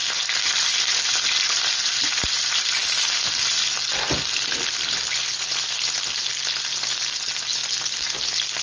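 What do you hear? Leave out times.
Whole alewives frying in hot fat in a cast-iron skillet.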